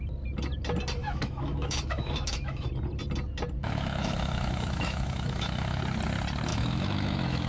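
Small sharp clicks of toy parts being fitted over a low steady tractor-engine hum. About three and a half seconds in it changes suddenly to a louder, steady diesel tractor engine sound with a hiss, wavering in pitch near the end.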